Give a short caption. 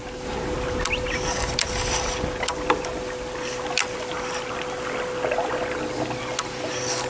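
A bass boat's bow-mounted electric trolling motor running with a steady hum and a thin whine. About ten sharp clicks and knocks are scattered through it.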